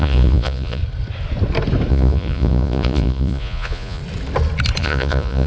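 Wind buffeting the microphone of a camera on a cyclocross bike riding fast over bumpy grass, with sharp clicks and rattles from the bike, thickest in a burst about four seconds in.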